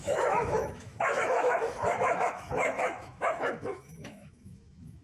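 A dog barking, a run of about six loud barks over the first four seconds that die away near the end.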